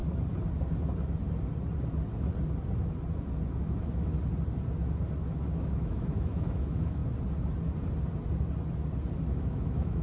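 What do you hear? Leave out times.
Steady low rumble of a vehicle driving on the highway, engine and tyre noise without change.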